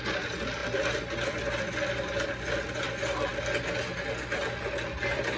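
Steady machine hum with a constant mid-pitched tone over a low drone.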